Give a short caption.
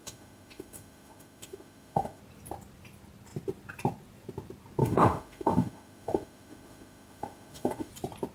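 Dog gnawing on a large bone: irregular crunching and cracking of teeth on bone.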